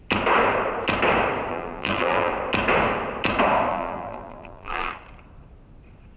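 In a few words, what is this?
paintball marker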